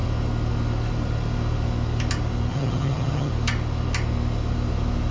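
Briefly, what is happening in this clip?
Outdoor air-conditioning condenser running: a steady compressor and fan hum at one even pitch, with scattered light clicks from handling the wiring in the open electrical panel.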